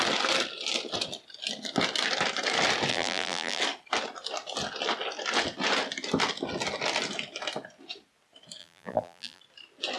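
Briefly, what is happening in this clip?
Clear plastic bag crinkling and rustling in stop-start spells as it is handled and worked off a boxed figure, with a few dull thumps along the way.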